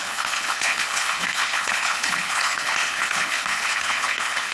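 Large audience applauding: dense clapping that breaks out suddenly, with many individual sharp claps standing out.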